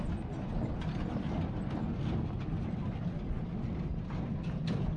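Steady low outdoor rumble with scattered short clicks and knocks.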